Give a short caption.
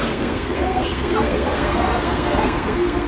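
Steady low rumble of a moving aerial tramway cabin, heard from inside the car as it travels along its cables.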